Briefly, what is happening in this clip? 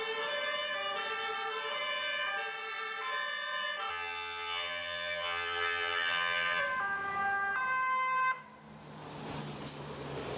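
Several German two-tone emergency sirens (Martinshorn) on a fire brigade convoy sound together, each stepping between a high and a low note, overlapping out of step, over the low rumble of the vehicles' engines.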